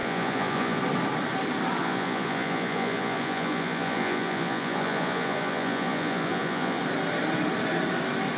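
Fortune VTurn 26 II CNC turning center running: a steady mechanical hum and hiss with a few faint steady tones.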